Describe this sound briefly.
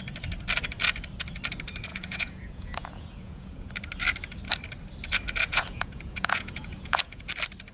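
Intermittent bursts of close crackling and rustling over a low steady background rumble.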